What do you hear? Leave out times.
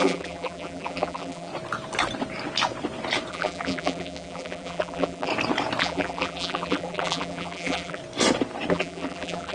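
Close-miked mukbang eating of chicken adobo and pork spare ribs by hand: chewing, biting meat off the bone and wet mouth and finger-licking smacks.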